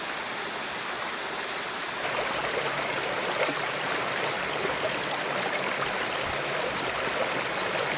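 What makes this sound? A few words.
river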